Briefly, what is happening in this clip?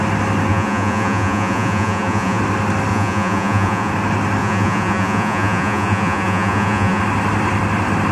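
Rice combine harvester running, a loud, steady engine drone with a constant hum.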